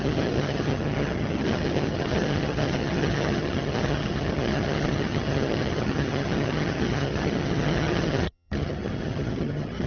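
Wind rushing over an action camera's microphone on a scooter riding at road speed: a steady, even roar with no clear engine note. The sound cuts out completely for a moment near the end.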